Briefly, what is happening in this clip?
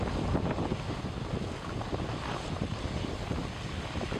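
Wind rushing over the microphone of a camera moving at skiing speed, mixed with the hiss of skis sliding over snow: a loud, steady rushing noise with a rumbling low end.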